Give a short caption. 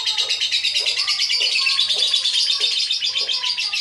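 Lovebird ngekek: one long, unbroken, high-pitched chattering trill of very rapid notes, held at a steady loudness.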